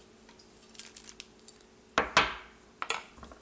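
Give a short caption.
Kitchen clatter: faint knife taps on a wooden cutting board.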